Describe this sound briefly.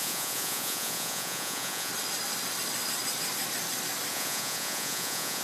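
Palmary PC-18S centerless grinder running and grinding workpieces fed between its grinding wheel and regulating wheel: a steady, even grinding noise.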